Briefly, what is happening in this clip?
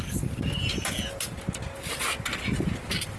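Indistinct voices over a low background rumble, with many short sharp clicks and knocks scattered throughout.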